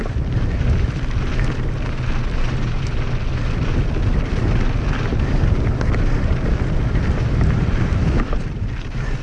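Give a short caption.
Wind buffeting the microphone and mountain-bike tyres rolling fast over loose gravel and dirt.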